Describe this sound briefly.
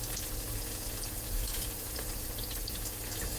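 Besan-battered potato slices deep-frying in hot oil.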